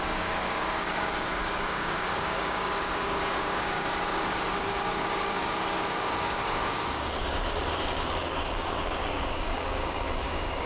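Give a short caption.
A green John Deere articulated tractor's diesel running steadily under load while pulling a plow.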